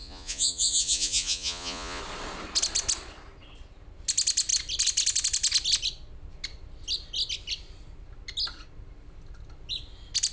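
Baby bronze mannikins giving begging calls while being hand-fed by syringe: rapid trains of high-pitched chirps in several bursts of a second or two, with short pauses between.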